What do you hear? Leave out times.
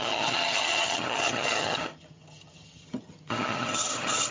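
Mini wood lathe turning a wooden handle.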